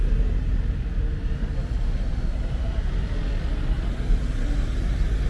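Jeep Wrangler driving slowly past with its engine running, over a steady low rumble of traffic.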